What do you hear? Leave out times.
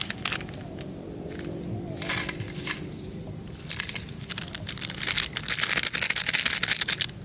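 Small foil-plastic seasoning sachets from instant fried-noodle packs being torn open and crinkled by hand: a run of short crackly rustles.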